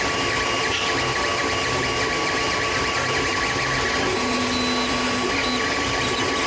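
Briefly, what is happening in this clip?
Creality Ender 3 3D printer running a print: a steady hum from its cooling fans under the whirring of its stepper motors as the print head moves. A few short clicks come through.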